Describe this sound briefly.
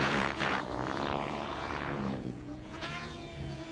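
Gaui X7 electric RC helicopter flying hard manoeuvres: its rotor blades and motor give a whine that sweeps up and down in pitch again and again.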